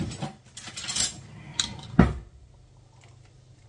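Tin of sweetcorn being emptied with a metal utensil: scraping and clinking against the can, then a heavier knock about two seconds in.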